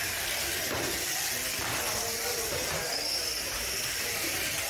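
Small electric radio-controlled cars racing on a carpet track: a steady hiss of motors and tyres with a high motor whine that comes and goes. There are sharp knocks about a second in, near two seconds and near the end.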